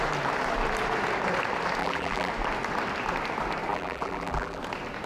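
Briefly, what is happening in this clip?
Audience applauding.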